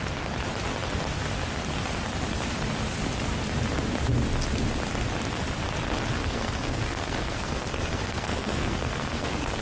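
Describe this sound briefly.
Steady rain falling and pattering on surfaces.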